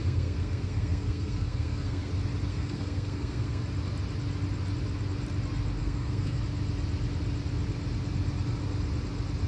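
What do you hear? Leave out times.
Diesel locomotive idling steadily: a constant low rumble under an even hum.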